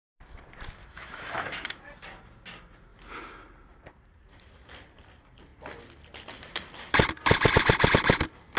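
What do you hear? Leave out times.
Airsoft electric guns firing full-auto.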